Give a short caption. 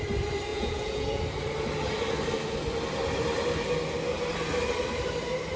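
JR East E231 series electric train pulling out and accelerating past, its traction motors whining in a tone that climbs steadily in pitch while the wheels clatter over the rail joints.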